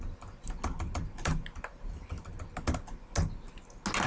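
Computer keyboard keys being pressed in an irregular run of clicks while lines of code are deleted, with a couple of louder key strokes about four seconds in.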